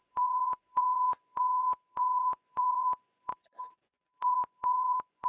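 French emergency alert tone: a train of steady beeps at one unchanging pitch, about a third of a second each and about one and a half a second, with the first beep short and a pause of about a second midway. It sounds like Morse code, just beeps.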